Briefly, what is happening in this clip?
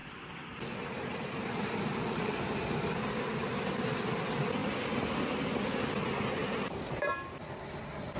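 Knife work on a wooden cutting board: runs of rapid chopping strokes from a cleaver.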